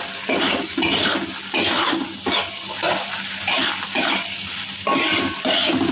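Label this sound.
wok stirring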